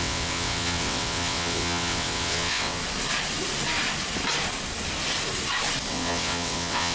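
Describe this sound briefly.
Onions and peppers stir-frying in a frying pan, sizzling steadily.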